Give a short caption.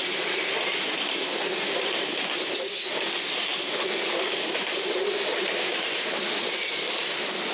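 Loaded container wagons of a long JR Freight train rolling past close by, their steel wheels clattering over the rail joints with some wheel squeal.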